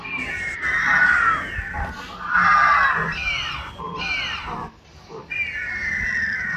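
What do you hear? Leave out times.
Recorded dinosaur calls from the park's outdoor loudspeaker: a run of animal screeches and cries, several falling in pitch.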